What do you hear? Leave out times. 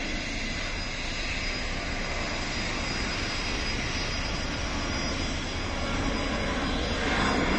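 Jet airliner taking off and climbing away, its engine noise a steady loud rumble.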